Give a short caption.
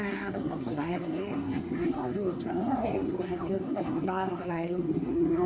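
People talking over a steady mechanical hum that holds one pitch throughout.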